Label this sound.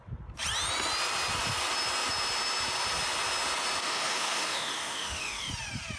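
pipe facing tool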